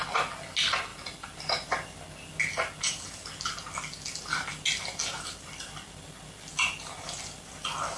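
Close-miked eating sounds: wet mouth smacks and clicks from chewing, and squelches of fingers mixing rice and curry, coming as short irregular bursts.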